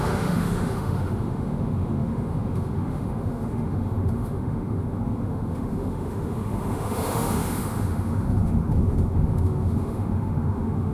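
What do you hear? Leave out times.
Car engine and tyre noise heard from inside the cabin while driving, a steady low rumble.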